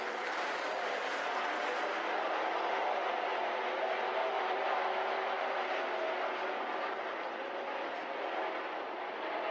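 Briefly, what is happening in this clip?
A pack of dirt-track modified race cars running hard together, their V8 engines blending into a dense, steady drone.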